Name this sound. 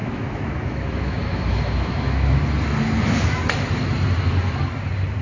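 traffic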